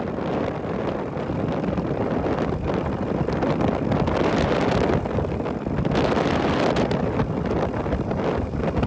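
Wind buffeting the microphone of a bike in motion on a road, a continuous rushing noise that rises and falls in gusts over a low rumble of the ride.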